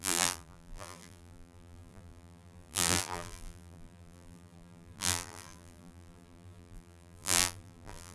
Rake Shoveling
A plastic rake being used as a shovel for coarse sand.
garden, tool, shovel, scoop, rake